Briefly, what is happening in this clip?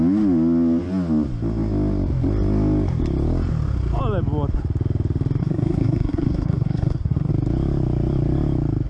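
Enduro dirt bike's engine running under the rider, its pitch wavering up and down with the throttle.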